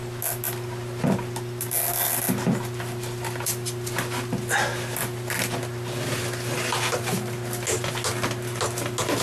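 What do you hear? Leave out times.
Handling noise as a plastic cable tie is threaded and pulled tight around a vacuum fill tube and corrugated hose.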